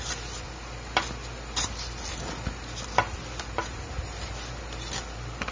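Spoon and plastic fork scraping and tapping on crinkly aluminium foil while scooping rice, a short scrape or click every half second to a second.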